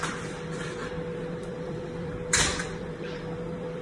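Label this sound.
oven door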